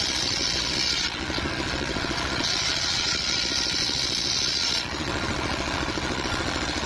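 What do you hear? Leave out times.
Homemade circular saw bench running steadily under engine power, its blade ripping mahogany boards.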